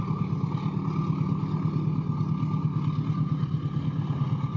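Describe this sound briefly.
Diesel passenger train passing.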